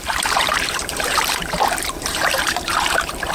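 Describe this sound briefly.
Shallow stream water splashing and sloshing in irregular bursts as hands rinse and rub a whole plucked chicken in it.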